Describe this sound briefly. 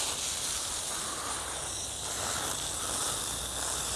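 Water spraying from a hose onto a motorcycle to rinse off the soap.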